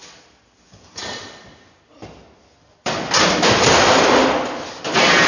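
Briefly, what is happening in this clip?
Heavy scrap-steel pieces being pulled off magnetised walls and crashing into a pile of metal.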